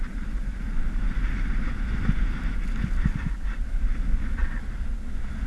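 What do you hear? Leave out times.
Salomon Rocker II skis sliding and carving on groomed snow, a rough scraping hiss, with wind rumbling on the microphone.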